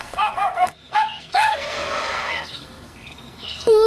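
A dog giving several short yelping barks in the first second and a half, followed by about a second of rushing noise.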